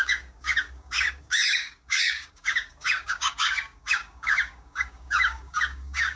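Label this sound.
cockatiel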